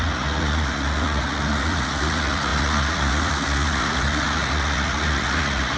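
Zeppelin NT airship's propeller engines running steadily, a low drone with a hiss over it.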